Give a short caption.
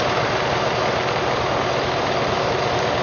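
Diesel engine of heavy recovery equipment running steadily at idle, a constant low hum.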